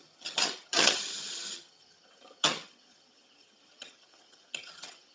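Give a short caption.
Desktop printer working under a cat lying on it: a string of irregular mechanical clicks and short whirs.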